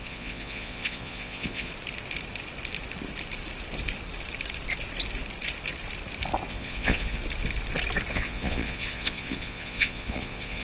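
Underwater ambience picked up by a camera in its housing on a reef dive: a steady hiss with many scattered crackling clicks. Somewhat louder knocks and rustles come in the second half as the diver moves.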